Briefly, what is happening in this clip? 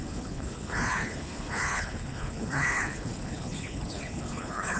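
Crows cawing, short calls coming in small groups of two to four, over a faint steady hum.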